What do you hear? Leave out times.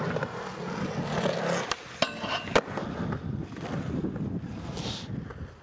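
Skateboard wheels rolling over a concrete skatepark close to the microphone, with scattered sharp clacks and knocks from the board.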